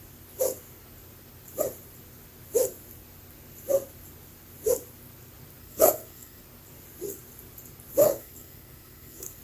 Sound effects > Objects / House appliances
Low pitched swishes.